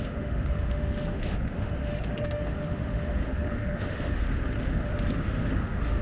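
Bicycle being ridden: a steady low rumble of wind and tyres on pavement, with scattered light clicks and rattles and a faint steady whine.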